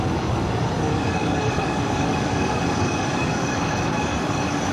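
Coradia Meridian ETR 245 electric multiple unit (Malpensa Express) approaching along an underground station platform. It makes a steady rumble, with thin high tones that grow stronger toward the end.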